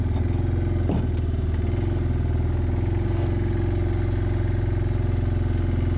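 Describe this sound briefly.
Suzuki King Quad 400 ATV's single-cylinder engine running under load as the quad pushes a plow blade through snow.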